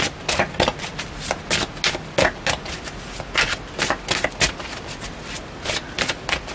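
A tarot deck being shuffled by hand: an irregular run of sharp card slaps and flicks, several a second, with short pauses.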